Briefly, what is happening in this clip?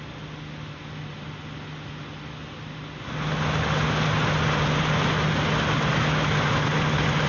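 New Holland combine harvesters threshing barley, engines running under load: a steady deep drone with a constant hum.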